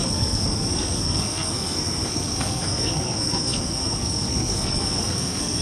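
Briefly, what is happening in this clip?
Insects chirring in a steady, high-pitched drone on two pitches, with short scattered chirps over it.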